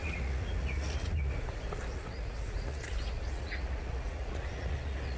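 Outdoor garden ambience: faint, scattered short bird chirps over a steady low rumble, with one brief low thump about a second in.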